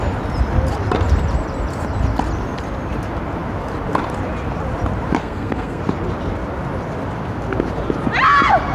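Tennis rally: sharp pocks of rackets hitting the ball, about a second apart, over a steady outdoor background. Near the end a voice calls out briefly.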